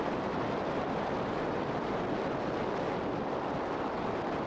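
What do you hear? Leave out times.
Steady, loud wind noise on the microphone from the airflow past a hang glider in flight.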